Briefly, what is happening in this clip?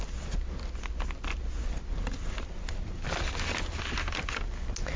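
Paintbrush bristles stroking paint onto a flat craft cutout: an irregular run of soft scratchy brush strokes, with occasional rustles of the kraft paper covering the table. A steady low hum runs underneath.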